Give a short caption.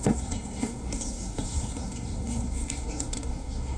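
Small plastic fan parts being handled on a table.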